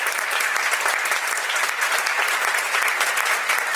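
A theatre audience applauding, dense and steady clapping from many people.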